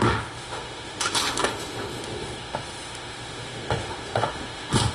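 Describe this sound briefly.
A spoon tapping and scraping against a tin can and a plastic mixing bowl while canned pumpkin is scooped out.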